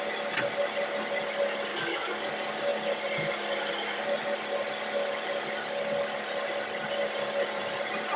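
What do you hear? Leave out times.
Wood lathe spinning a wooden bed-leg blank while a hand-held turning chisel cuts and scrapes along it: a steady rasping scrape over the even hum of the running lathe.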